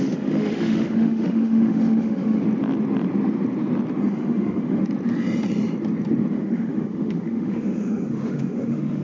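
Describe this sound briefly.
Steady engine and road noise inside a moving Hyundai Getz's cabin.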